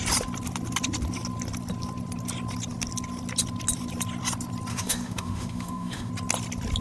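Close-miked eating by hand: fingers squishing into oily rice and tearing fried fish apart, then wet chewing and mouth clicks. The sounds are many irregular small clicks and smacks over a steady low hum.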